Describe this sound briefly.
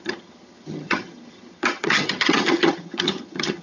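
Screwdriver backing screws out of a plastic TV back cover.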